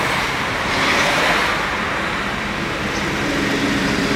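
Road traffic noise, with a vehicle swelling past about half a second in.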